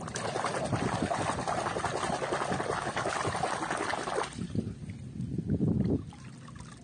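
Water splashing and sloshing in a plastic basin as a hand scrubs a toy car under the surface: a continuous churn for about four and a half seconds, then a shorter burst of sloshing, then it dies down.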